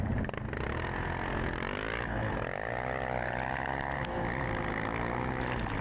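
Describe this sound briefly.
Polaris Sportsman 570 utility quad's single-cylinder engine running hard under racing load, its revs rising and falling with the throttle, with occasional knocks from the machine over bumps.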